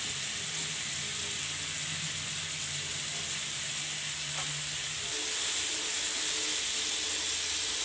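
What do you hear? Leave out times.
Yogurt-marinated chicken pieces sizzling steadily as they fry in oil in a pan.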